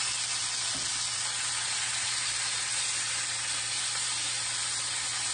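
Canned yellow squash slices and onions sizzling steadily in hot oil in a cast-iron skillet, just added to the hot pan.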